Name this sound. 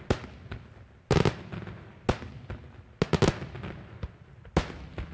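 fireworks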